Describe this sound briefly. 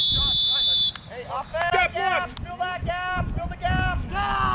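Referee's whistle.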